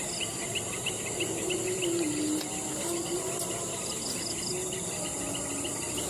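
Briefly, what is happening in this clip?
Evening insect chorus.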